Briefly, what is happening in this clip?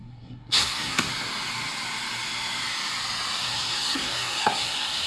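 A few small clicks as the plastic brake reservoir cap is handled.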